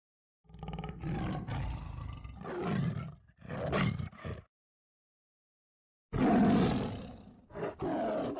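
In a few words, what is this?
tiger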